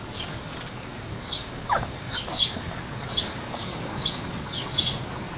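A Newfoundland puppy gives one short, falling yelp about one and a half seconds in. Faint high chirps repeat roughly once a second throughout.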